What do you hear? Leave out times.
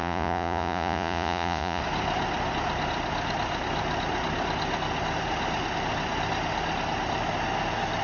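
Heavy diesel engines of tracked earthmoving machines, a Volvo crawler excavator and a Komatsu D50A-15 crawler bulldozer, running steadily under work. The drone continues throughout.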